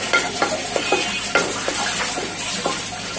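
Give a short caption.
A wooden spatula stirring thick simmering dal in a pan.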